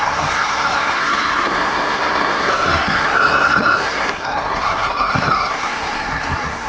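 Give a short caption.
Brushless electric motor of a custom Axial Wraith RC buggy whining as it drives through snow, the pitch rising and falling with the throttle, with scattered thumps and knocks from the chassis and tyres.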